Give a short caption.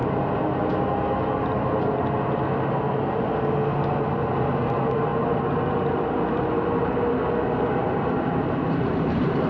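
Cabin noise of a MAN Lion's City CNG city bus under way. The drivetrain hum carries a steady whine from a faulty, noisy rear differential.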